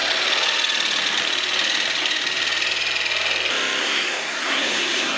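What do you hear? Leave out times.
Electric jigsaw cutting through sheet steel: a loud, steady buzz of the blade sawing the metal.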